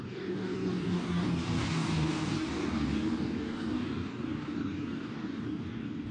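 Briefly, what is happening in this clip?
Propeller plane flying past.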